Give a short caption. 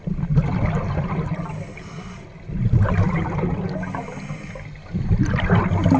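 Scuba regulators underwater.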